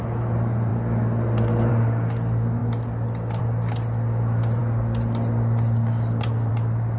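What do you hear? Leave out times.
Porsche 911 Carrera S power seat's electric motors running as the seat adjusts.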